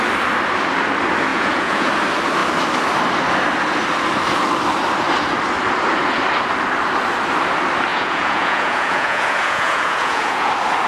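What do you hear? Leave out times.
Steady jet engine noise in two parts.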